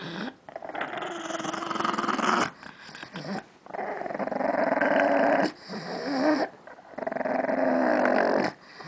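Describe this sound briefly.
Pug growling over a chew bone held in her mouth, a possessive warning growl guarding the bone.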